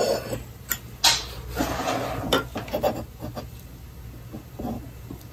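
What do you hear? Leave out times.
Mostly quiet, with faint rubbing and a few light clicks from hands handling things.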